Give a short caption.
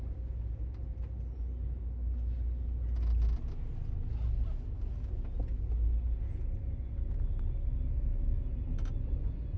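Bus engine and road rumble heard from inside the upper deck, a steady low drone.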